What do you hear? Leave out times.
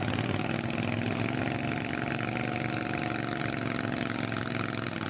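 Garden tractor engine running hard under load, pulling a weight sled slowly along a pulling track.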